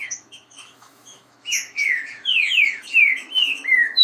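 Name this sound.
saltator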